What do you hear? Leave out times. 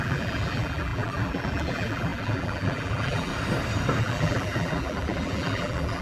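Diesel limited-express railcar train (JR Central KiHa 85 series Wide View) running slowly along the tracks, with a steady engine rumble and wheel-on-rail noise.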